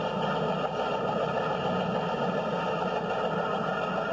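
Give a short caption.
Steady running noise of a moving road vehicle.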